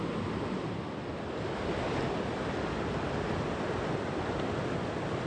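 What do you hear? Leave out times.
The upper Danube in flood, its fast, swollen water rushing and churning in a loud, steady wash of noise.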